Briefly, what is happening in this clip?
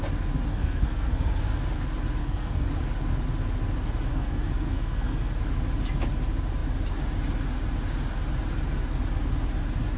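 A motor cruiser's engine runs with a deep, steady drone while the boat is underway, heard from the helm. A faint steady whine sits above it.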